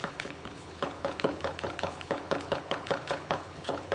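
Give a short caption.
Clear epoxy resin being stirred in a plastic cup with a stir stick.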